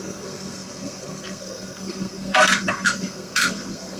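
A few short metallic clicks and clinks of a screwdriver and screws on the metal head cover of a GOMCO 3060 suction machine's diaphragm pump during reassembly, the loudest about two and a half seconds in and another about a second later, over a faint steady hum.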